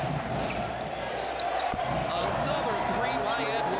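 Steady arena crowd noise from a basketball game broadcast, with a single sharp bounce of the basketball on the hardwood court about two seconds in.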